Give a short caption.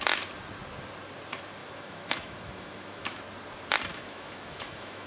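Propeller of a Cox .049 Black Widow glow engine being flicked over by finger to start it.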